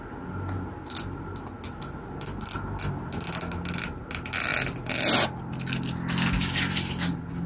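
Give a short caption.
Clear plastic protective film being peeled off the face of a 1997 Pinnacle Certified baseball card.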